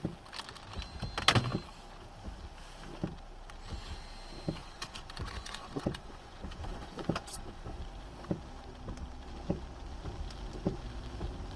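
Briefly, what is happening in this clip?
Inside a car in the rain: a steady cabin hum and rain patter.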